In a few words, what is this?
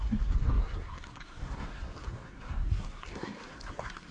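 wind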